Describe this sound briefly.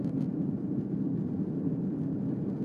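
Steady roar of an Airbus A330 climbing out after takeoff, heard inside the cabin from a seat over the wing: jet engine and airflow noise, deep and even throughout.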